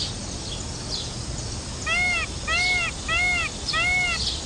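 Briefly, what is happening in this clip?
Indian peafowl calling.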